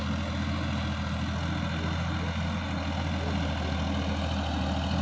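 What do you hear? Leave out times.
Sonalika DI-50 RX diesel tractor engine running steadily under load as it pulls a rotary tiller through the soil. The sound grows slowly louder as the tractor comes closer.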